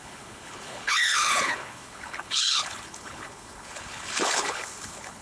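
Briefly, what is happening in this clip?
Gulls calling, about ten short calls at irregular intervals.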